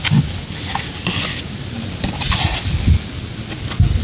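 A cardboard box being handled and turned over in the hands, with scattered light taps and brief scuffs of fingers and cardboard.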